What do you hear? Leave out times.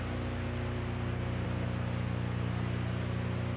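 Steady electrical mains hum with an even hiss, the empty sound track of a silent old home-movie transfer.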